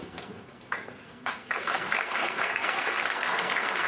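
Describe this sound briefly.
Audience applauding.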